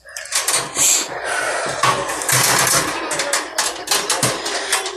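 Irregular clicks and rustling, with the loudest cluster about halfway through: handling noise around a wire birdcage.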